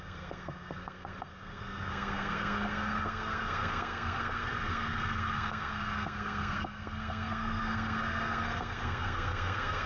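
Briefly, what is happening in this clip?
Sport motorcycle engine running under way, its pitch rising and falling with the throttle, over a steady rush of wind on the microphone.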